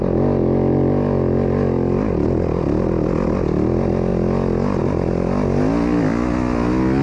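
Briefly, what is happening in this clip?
Dirt bike engine under load on a hill-climb trail. It revs up and eases off with the throttle, and its pitch drops and climbs again several times through the ride.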